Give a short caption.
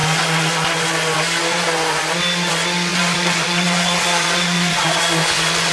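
Electric motor of a power tool running at a steady speed, giving a constant hum with only slight shifts in pitch.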